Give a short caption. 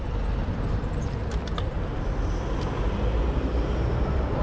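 Busy city road traffic heard from a bicycle in the traffic stream: cars and buses running close by, with a steady heavy low rumble.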